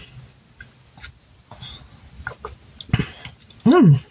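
Small mouth clicks and swallows as a person sips and chews a pulpy orange juice drink from a can, then a short hummed "mmm" of approval about four seconds in.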